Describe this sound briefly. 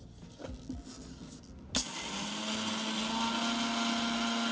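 A few light clinks as the steel jar and lid are set on a Preethi mixer grinder.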